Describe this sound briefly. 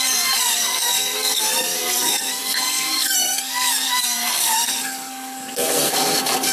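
Power tools working a hardwood slab: an electric hand planer shaving the surface.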